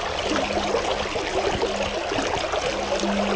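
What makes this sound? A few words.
stream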